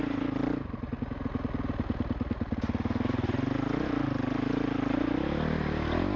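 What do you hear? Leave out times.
Dirt bike engine running under load, its pitch rising and falling with the throttle.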